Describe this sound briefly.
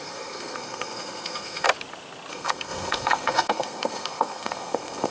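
Irregular light clicks and taps of camera handling noise.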